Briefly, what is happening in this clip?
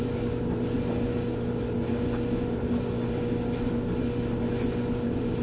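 Steady machine hum at one unchanging low pitch, with a few faint ticks over it.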